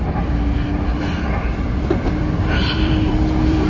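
Motor-vehicle engine noise over a steady low traffic rumble, with one engine note held steady and then dropping in pitch near the end.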